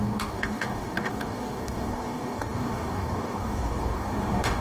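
Small sharp clicks and taps of a screwdriver working the tiny screws that hold a laptop's graphics card: a quick cluster of five or six in the first second and a half, then one louder click near the end.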